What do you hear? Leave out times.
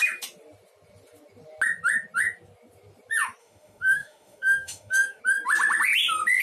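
White-rumped shama (murai batu) singing vigorously in repeated bursts of varied whistled notes that slide up and down, with short pauses between phrases.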